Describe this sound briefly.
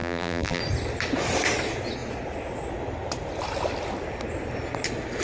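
Outdoor riverbank ambience: a steady background hiss with faint bird chirps and a few sharp clicks scattered through.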